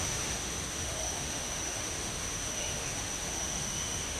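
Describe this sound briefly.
Insects droning steadily in one unbroken high-pitched tone over a faint outdoor hiss, with a few faint short chirps now and then.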